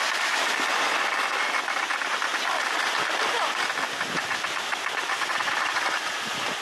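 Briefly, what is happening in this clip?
Snowboard and ski edges sliding and scraping over packed piste snow, a rough hiss that swells and fades as the riders turn.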